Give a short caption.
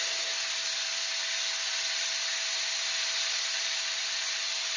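A mains-powered electric blower appliance runs steadily, a loud hiss with a steady motor whine.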